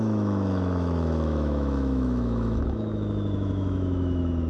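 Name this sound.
car engine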